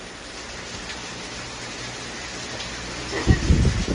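Steady rain falling on wet paving, an even hiss. Near the end, a brief low rumble of thuds.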